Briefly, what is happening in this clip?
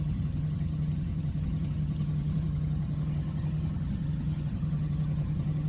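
2017 Yamaha FZ-10's crossplane inline-four engine idling steadily.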